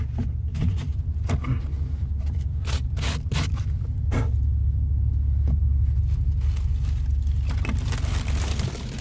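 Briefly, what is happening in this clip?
Hands setting dried clay pieces into an adobe stove's firebox: a run of scrapes and light knocks of clay on clay and earth.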